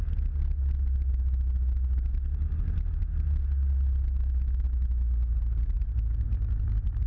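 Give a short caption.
Enduro motorcycle riding along at speed: a steady, deep rumble, with the engine's pitch rising and falling a few times as the rider changes speed through the bends.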